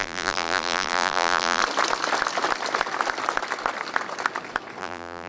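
Audience applauding, with many separate claps audible, thinning out and dying away about five seconds in.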